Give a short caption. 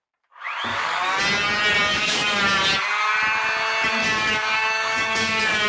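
Handheld electric planer shaving a Douglas fir board.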